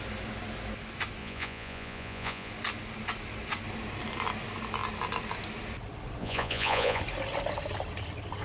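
A handful of sharp clicks and taps as salt is tipped into a plastic measuring jug and a bottle is handled. About six seconds in, liquid is poured into the jug, splashing as it fills.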